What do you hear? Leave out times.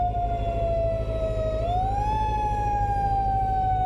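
Fire engine siren sounding a single long wail.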